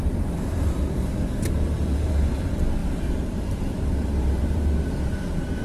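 Steady low rumbling noise with no clear tone, with a faint click about a second in.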